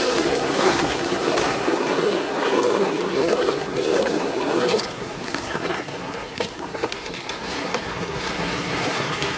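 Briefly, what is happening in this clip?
A fishing boat's winch running steadily as it hauls a line of king crab traps up through an overhead pulley, with knocks and scrapes of rope and gear against the wooden hull.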